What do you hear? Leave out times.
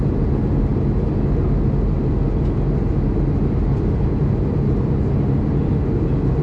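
Steady cabin noise inside an Airbus A320 in flight on its descent: a constant low rumble of engines and rushing air with a steady hum under it.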